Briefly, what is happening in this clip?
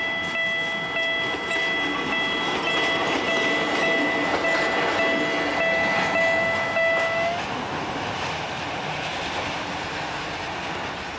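Level-crossing warning signal ringing in steady pulses while an electric train of the Takamatsu-Kotohira Electric Railroad approaches and passes close with a rising rumble of wheels on rails.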